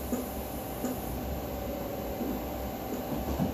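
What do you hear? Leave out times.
Electric commuter train running at speed, heard from inside the carriage: a steady low rumble of wheels on rails under a constant hum, with a few faint knocks from the track.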